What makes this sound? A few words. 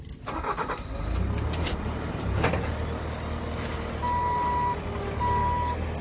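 vehicle engine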